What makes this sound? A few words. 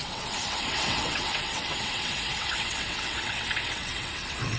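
draining water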